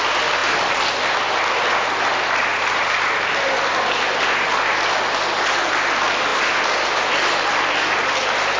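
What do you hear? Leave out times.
Audience applauding steadily and without a break.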